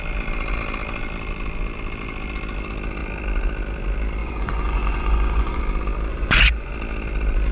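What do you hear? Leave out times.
An engine running steadily.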